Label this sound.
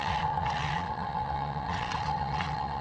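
RC toy vehicle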